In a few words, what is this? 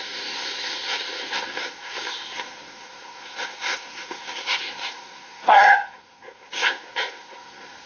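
dog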